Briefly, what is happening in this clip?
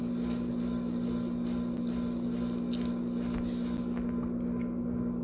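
A steady low electrical hum, with a few faint clicks.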